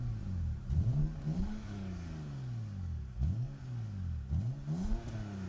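BMW E90 330i's N52 3-litre naturally aspirated straight-six being free-revved through its twin exhaust tips: about five quick blips, each rising sharply and falling slowly back down.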